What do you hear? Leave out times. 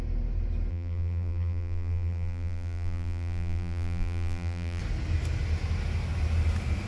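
A 2020 Nissan NV200 cargo van's four-cylinder engine idling: a steady low rumble with a faint hum.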